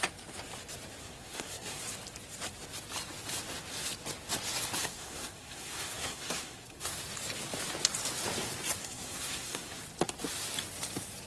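Irregular rustling and shuffling movement with a few sharp knocks scattered through it.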